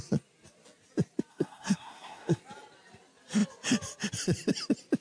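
People laughing in short, choppy chuckles, sparse at first and growing denser and louder about three and a half seconds in.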